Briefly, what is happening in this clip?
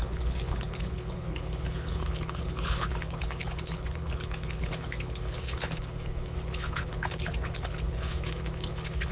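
A person eating: chewing, with scattered small clicks and taps, over a steady low hum.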